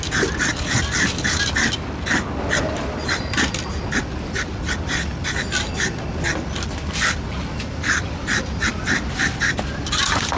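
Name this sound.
spray can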